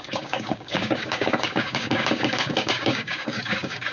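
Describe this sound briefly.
Water poured from a plastic bottle splashing into a plastic basin of foamy liquid soap mixture, with a wooden spoon stirring and clacking against the basin.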